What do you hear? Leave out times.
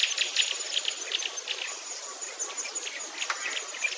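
Backyard birdsong.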